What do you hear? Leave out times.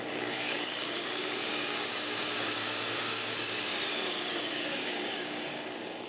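Variable-speed electric drill spinning a small model piston air compressor with a Scotch yoke mechanism.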